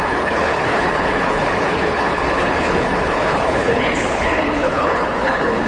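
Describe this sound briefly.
Northern diesel multiple unit running slowly through the station: a steady diesel engine and rail noise.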